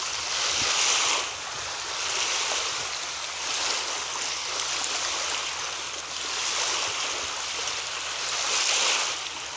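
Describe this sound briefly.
Small waves washing on a shore.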